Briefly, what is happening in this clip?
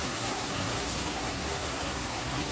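Steady rain falling during a thunderstorm, an even hiss with no clear thunderclap.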